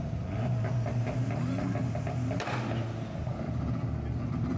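Car engine held on a two-step launch limiter: it runs steadily with a quick series of crackling exhaust pops, and one sharp bang about two and a half seconds in.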